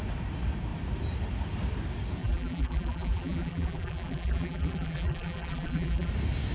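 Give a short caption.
Freight cars of a manifest train rolling past: a steady low rumble of steel wheels on rail, with a few faint high wheel squeals now and then.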